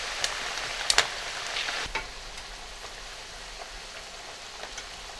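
Potato wedges deep-frying in hot canola oil in a skillet, a steady sizzle that shows the oil is hot enough. A few sharp clicks of metal tongs against the pan come in the first two seconds.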